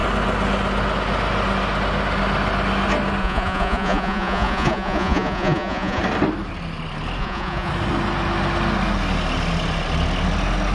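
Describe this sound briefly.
Cummins six-cylinder turbo diesel engine of a Gradall XL4100 wheeled excavator running steadily.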